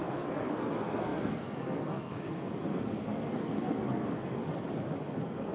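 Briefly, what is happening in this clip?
Steady rushing of a river in a gorge, mixed with wind.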